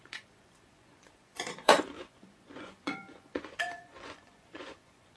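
Chopsticks and a spoon knocking and clinking against a glass bowl of dumpling soup while eating. There are a handful of sharp knocks, the loudest about one and a half seconds in, and two clinks about two and a half and three and a half seconds in that ring briefly.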